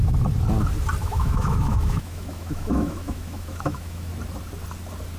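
Water sloshing and gurgling around a sea kayak, with scattered knocks of paddle and hull, over an uneven low rumble. About two seconds in, the sound changes abruptly to a steady low hum with occasional knocks.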